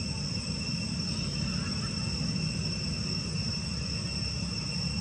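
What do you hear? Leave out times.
A steady, high-pitched insect drone over a low background rumble.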